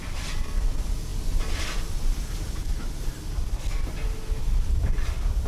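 Harz narrow-gauge 2-10-2T steam locomotive 99 7241-5 rolling slowly past, hissing steam in puffs every second or so over a steady rumble, with heavy wind on the microphone.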